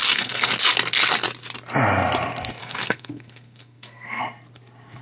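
Foil Pokémon booster pack wrapper crinkling and tearing open by hand: a quick run of sharp crackles in the first second and a half, then fainter rustling as the cards are pulled out.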